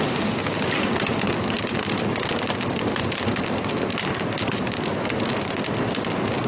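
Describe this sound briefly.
Pencil scratching on drawing paper close to a cellphone microphone: a steady hiss full of small crackles and ticks.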